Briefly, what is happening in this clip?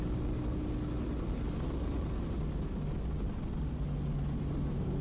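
Car engine heard loud from inside the cabin while the car is driven hard at speed. Its pitch climbs and drops in steps as the throttle is worked and gears are changed, over a constant rumble of tyre and wind noise.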